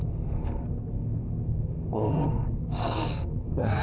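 A man breathing between sentences: a short voiced exhale about two seconds in, then a sharp, noisy breath in about three seconds in, and a brief voiced sound near the end, over a low steady background hum.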